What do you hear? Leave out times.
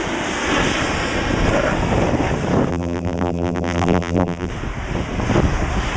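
Wind buffeting the camera microphone during a downhill snowboard run, mixed with the steady hiss and scrape of a snowboard sliding over packed snow.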